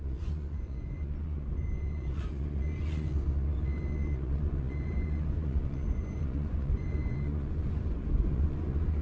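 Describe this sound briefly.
Car cabin noise while driving: a steady low engine and road rumble.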